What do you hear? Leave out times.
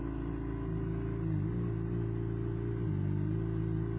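A Honda CBR600RR's 599 cc inline-four sport-bike engine idling through a Yoshimura slip-on exhaust.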